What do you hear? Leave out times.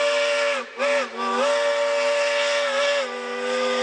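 Narrow-gauge Mikado steam locomotive working upgrade, its exhaust beats steady and slowly quickening.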